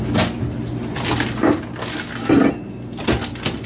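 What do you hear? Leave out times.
Kitchen counter handling: clicks, knocks and clatter of containers and utensils.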